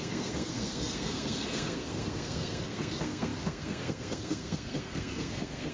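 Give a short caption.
Double-stack container well cars of a freight train rolling past close by: a steady rumble of steel wheels on rail, laced with a rapid run of clicks as the wheelsets pass.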